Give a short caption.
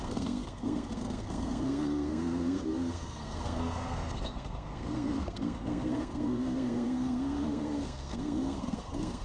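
Dirt bike engine heard from on board, revving up and falling back again and again as the rider opens and closes the throttle along a twisting trail.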